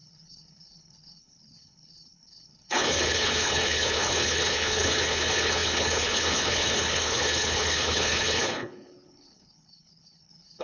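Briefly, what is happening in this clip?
A salvaged winch's electric motor, fitted as a lawn tractor's drive motor, is powered through jumper clamps for a 12-volt test and spins freely with the transmission in neutral.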